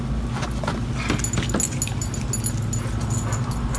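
A knife cutting through jackfruit rind on a plate while sticky pulp and pods are pulled apart by hand. It makes irregular clicks and scrapes, with a few brief high squeaks in the middle.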